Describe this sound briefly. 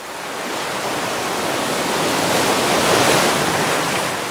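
Ocean surf washing onto a beach.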